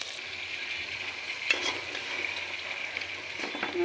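Spice paste sizzling steadily in hot oil in a metal cooking pot, with a single sharp click about one and a half seconds in.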